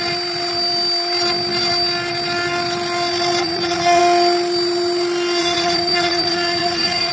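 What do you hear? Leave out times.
CNC router spindle running with a steady whine while its bit carves a decorative groove pattern into a wooden cabinet door panel.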